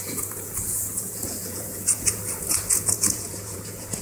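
A raw carrot being gnawed by a pet rabbit and guinea pig: faint, crisp crunching bites, most of them in a quick run about two to three seconds in.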